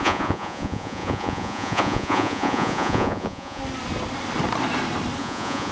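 Blustery wind buffeting the microphone, heard as an irregular crackling and rumbling, with the faint steady drone of the excavators working in the cutting underneath.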